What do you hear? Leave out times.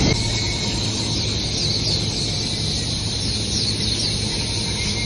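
A steady, high-pitched chorus of insects.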